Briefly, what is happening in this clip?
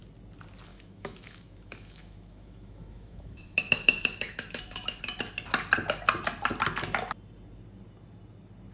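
A utensil working in a bowl: scattered soft scrapes and a few knocks.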